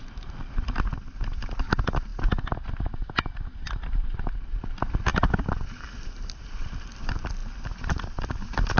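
Mountain bike riding fast down a rough gravel trail: a steady low rumble of tyres over stones, broken by frequent irregular rattles and knocks of the bike jolting over bumps.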